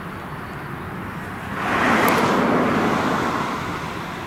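A road vehicle passing at speed on the highway, its tyre and wind noise swelling about two seconds in and fading away, over the steady low rumble of a diesel locomotive.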